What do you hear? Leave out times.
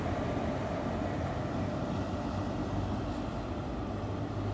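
Electric locomotive and its passenger coaches running past on the rails.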